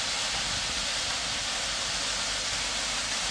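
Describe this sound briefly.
A dump truck's load of rock pours steadily off its raised tipper bed and down a steel chute into a barge, making a continuous rushing hiss.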